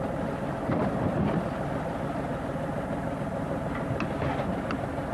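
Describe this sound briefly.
Farm tractor engine running steadily as its front-end loader fills a manure spreader.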